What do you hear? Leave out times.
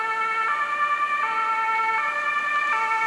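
German two-tone emergency sirens sounding from vehicles in a slow parade, each stepping back and forth between two pitches.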